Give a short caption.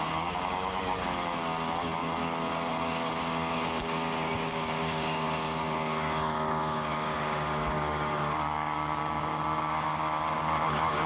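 Small motorbike engine running steadily at cruising speed under the rider.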